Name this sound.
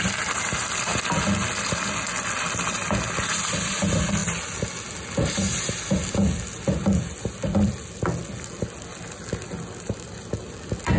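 frying pan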